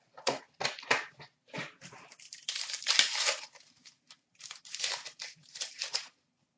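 Foil hockey card pack being torn open and crinkled by hand: a run of sharp crackles and rustles, with the longest, loudest tearing stretch about two and a half seconds in.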